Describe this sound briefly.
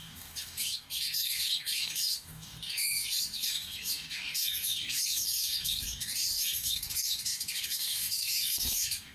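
A mixed aviary flock of zebra finches and budgerigars chirping and chattering without a break, many birds calling over one another.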